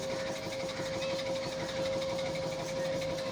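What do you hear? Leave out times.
A rotating children's airplane ride running, with a steady hum and a fast, even ticking from its drive. Faint voices can be heard.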